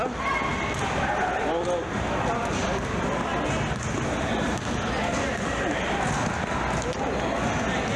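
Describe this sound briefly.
Basketball game in a gym: the ball bouncing on the hardwood floor over and over, with voices echoing around the hall.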